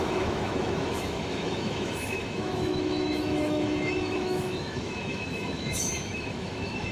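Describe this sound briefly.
Passenger coaches rolling past close by.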